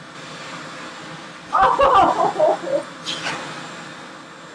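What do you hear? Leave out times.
A REVAIR reverse hair dryer and a central vacuum hose sucking air, with hair drawn into the nozzles: a steady rush of air with a thin high motor whine.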